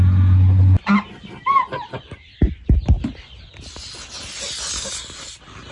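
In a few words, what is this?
goose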